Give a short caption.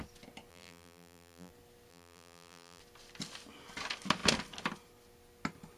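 Metal tools and small carburetor parts clicking, tapping and clattering on a workbench while a Rochester B one-barrel carburetor is taken apart with a screwdriver and pliers.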